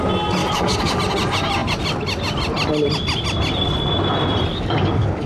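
Small caged birds chirping: quick runs of high chirps, then one held high squeal about two and a half seconds in.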